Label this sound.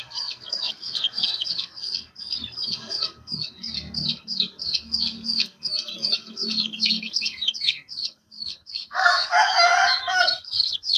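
chick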